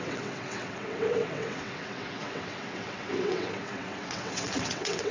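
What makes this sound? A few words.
pigeon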